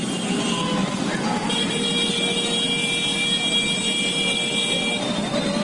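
Many motorcycles riding together in a rally: steady engine and road noise. A horn sounds from about two seconds in and is held for roughly three seconds.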